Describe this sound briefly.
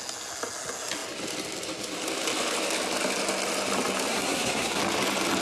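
Märklin miniclub Z-scale model trains running on the layout: a steady small-motor whir with rattling wheels on the track.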